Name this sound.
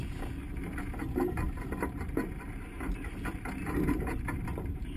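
boat engine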